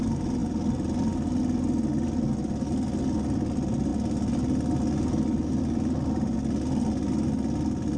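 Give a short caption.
All-terrain three-wheeler's engine running steadily at speed, its pitch holding level, with the knobby tyre crunching over gravel underneath.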